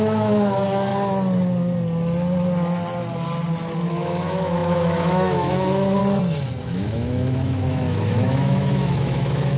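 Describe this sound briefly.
Several figure-8 race cars' engines revving hard and backing off as they race around the dirt track, their pitches rising and falling over one another.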